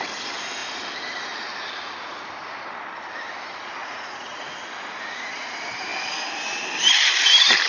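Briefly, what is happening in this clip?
Exceed MadBeast RC truck running on a dirt track.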